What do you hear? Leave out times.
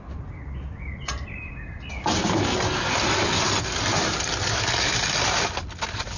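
Foil-wrapped tray slid into a rusty steel barrel oven.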